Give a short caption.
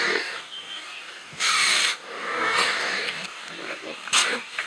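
Lions growling and snarling in short rough bursts while feeding on a Cape buffalo carcass.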